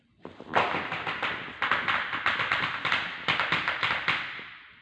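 Rapid tapping on a hard tiled floor, about five taps a second, starting about half a second in and fading near the end.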